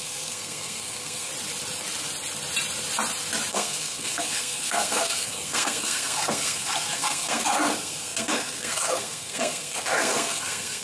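Thick masala with butter just added sizzling in oil in a kadai, while a metal slotted spatula stirs and scrapes it against the pan. The sizzle runs alone at first; the scraping strokes start about two and a half seconds in and come irregularly.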